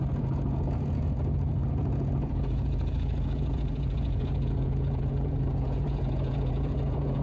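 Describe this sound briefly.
Robinson R44 Raven II helicopter in flight, heard from inside the cabin: the steady drone of its six-cylinder piston engine and rotors.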